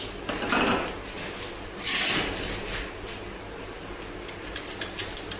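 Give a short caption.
A metal spoon stirs curry leaves in a steel kadhai of warm coconut oil. There are two brief scraping noises.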